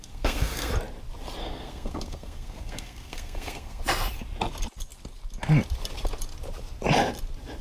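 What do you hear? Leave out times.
A rock climber breathing hard on the wall.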